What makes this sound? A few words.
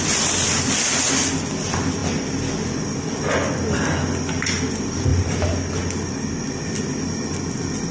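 plastic bag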